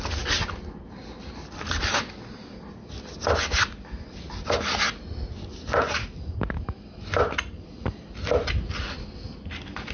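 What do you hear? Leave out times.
Chef's knife slicing a grilled porterhouse steak, each stroke ending in a knock of the blade on the cutting board.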